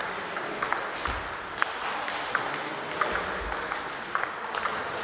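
Table tennis balls clicking off paddles and tables, irregular sharp ticks from the rally at hand and from neighbouring tables, over a steady background noise of the busy hall.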